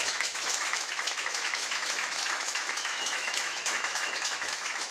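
Small audience applauding: a dense, even patter of hand clapping that starts suddenly as a spoken-word poem ends.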